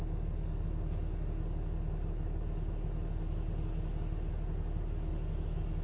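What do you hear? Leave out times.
A vehicle engine idling with a steady low hum, heard from inside the parked vehicle's cabin.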